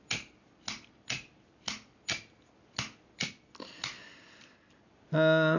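IMCO Triplex lighter's lever flipped open and shut repeatedly with the thumb, a run of about eight sharp metallic clicks, working the freshly changed flint. Near the end comes a short vocal hum.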